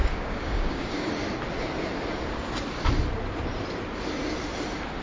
Passeig de la Sardana, Portbou, Girona, Spagna - PortBou walk day3
Walk day on the trace of Walter Benjamin: same path as previous nigh walking (ee here) of previous night. start at Port Bou City Library at 19:20 p.m. of Thursday September 28 2017; up to Memorial Walter Benjamin of Dani Karavan, enter the staircases of the Memorial, crossing friends visiting the memorial, slow walk into the cemetery, sited on external iron cube of Memorial, in front of sea and cemetery, back to village.